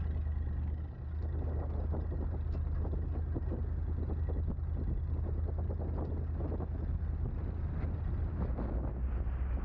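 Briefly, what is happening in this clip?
A 1977 Jeep Cherokee driving on a dirt trail, heard from a camera mounted on its outside: a steady low rumble of engine and road noise with wind on the microphone.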